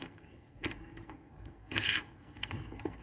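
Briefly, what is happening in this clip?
Scattered light clicks and knocks of hands handling a plastic control box, wires and a circuit board on a workbench.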